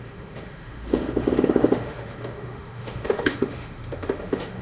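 Domestic tabby cat purring right at the microphone, loudest in a burst of fast, even pulses about a second in. Near the end come a scatter of short clicks.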